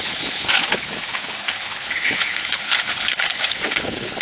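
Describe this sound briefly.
Tractor with a rear-mounted Pöttinger NovaDisc 305 disc mower, its engine running steadily, with many irregular sharp clicks and knocks.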